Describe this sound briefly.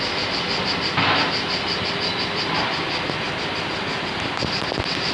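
Cicadas buzzing steadily in a fast, pulsing high drone.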